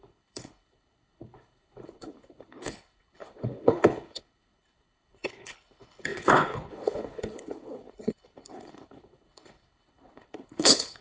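Clear plastic wrapping cut with a craft knife and pulled off a package: scattered crackles and clicks at first, then a longer stretch of crinkling about six seconds in, and another burst of crinkling near the end.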